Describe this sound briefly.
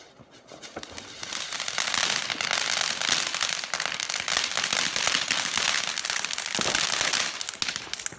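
Firework crackling effect.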